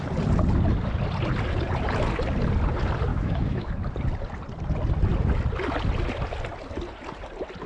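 Wind noise on the microphone, with water swishing and splashing around legs wading through a shallow river.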